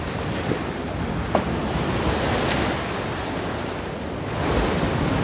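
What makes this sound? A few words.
ocean waves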